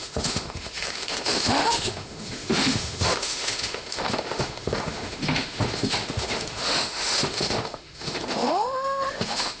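Kittens playing with a feather wand toy: scuffling paws, short taps and the crinkle of the toy's foil streamer. Near the end one kitten meows once, a cry that rises and then holds.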